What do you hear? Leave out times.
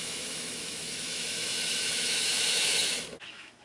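Dry grits poured from a cardboard box into a clear plastic storage container.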